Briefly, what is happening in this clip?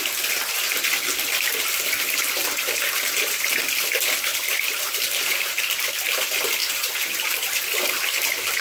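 A few clunks as a plastic basin is swapped under the radiator.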